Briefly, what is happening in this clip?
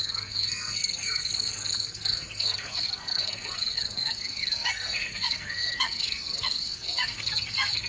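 Pond chorus of frogs, insects and birds.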